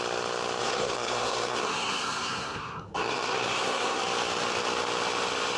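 Power drill with a very small bit running steadily as it bores short holes into the wood of an Ibanez Xiphos guitar body along a crack in the neck pocket, to take injected glue. It runs in two spells, stopping briefly about three seconds in and then starting again.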